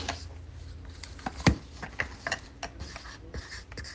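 Plastic Mini Brands capsule halves being handled, with light clicks and scrapes and one sharper click a little under halfway through, then a Sharpie marker scratching as it writes on the plastic near the end.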